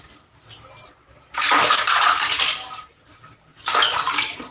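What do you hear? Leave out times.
Hands splashing and sloshing water in plastic basins while rinsing and handling small fish being cleaned, in about five separate bursts.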